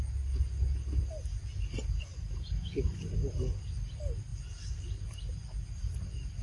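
Macaques giving short, rising squeaks, a flurry of them about two and a half to three and a half seconds in and a couple more near the end, over a steady high insect drone and a low rumble.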